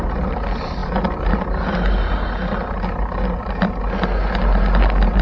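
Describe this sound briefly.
Wind rumbling over the microphone and road noise from a bicycle being ridden through city streets, with small rattles and clicks throughout.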